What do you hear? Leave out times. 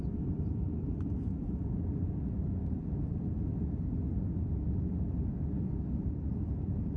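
Airliner cabin noise at a window seat over the wing: the steady, low rumble of the jet engines and rushing air during the climb after takeoff.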